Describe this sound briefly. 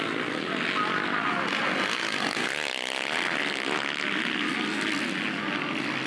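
Several motocross bikes racing on a dirt track, their engines revving up and down as riders accelerate past and back off, with pitch rising and falling repeatedly.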